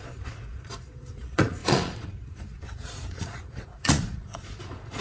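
Aluminum fan shroud knocking and clunking against the radiator as it is worked down into its bottom mounting slots: two sharp knocks a little under two seconds in, another about four seconds in.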